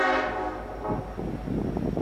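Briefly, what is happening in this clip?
CN diesel freight locomotive's air horn sounding a string of short blasts in groups of two or three.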